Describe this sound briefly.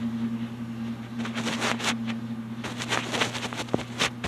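A steady low electrical hum with irregular clicks and rustling.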